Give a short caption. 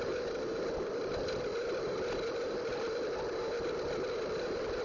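Homemade skateboard's wheels rolling down an asphalt road, a steady rolling noise.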